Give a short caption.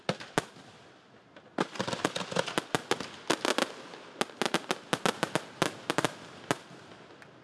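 Fireworks display.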